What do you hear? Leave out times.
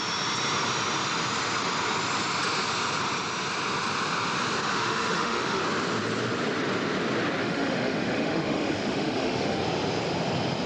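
MiG-21 jet engines running loud and steady, with a high whine over the noise.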